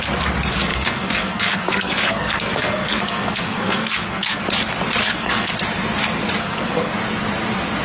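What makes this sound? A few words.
kitchen utensils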